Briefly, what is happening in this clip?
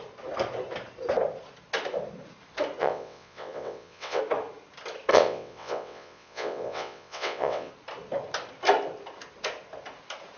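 Champagne bottles being riddled by hand in wooden riddling racks (pupitres).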